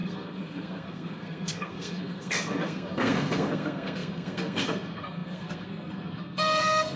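KiHa 200 diesel railcar's engine idling with a steady low hum while the railcar stands at a station, with a few knocks and rustles about two and a half to three and a half seconds in. A short, clear half-second tone sounds about six and a half seconds in.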